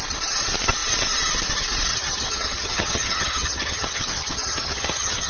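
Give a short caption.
Laser marking machine running as it engraves a steel rifle barrel: a steady hiss with a low hum, and a few faint ticks.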